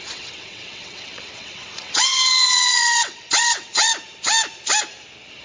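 Compressed-air tool on an air hose blowing off with a whistling tone: one long blast of about a second, then four short blasts in quick succession, each swooping up as the air starts and down as it stops.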